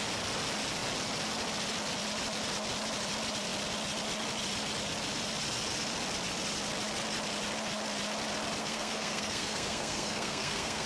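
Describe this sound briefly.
Dry-mix mortar plant feeding machinery running: a loud, steady industrial din with a low hum and a high hiss.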